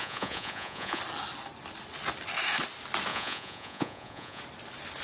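Gift packaging being handled and opened: wrapping crinkling and rustling, with scattered sharp clicks and knocks.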